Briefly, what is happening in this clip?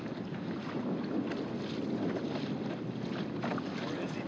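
Wind buffeting the microphone over water washing along a moving kayak's hull.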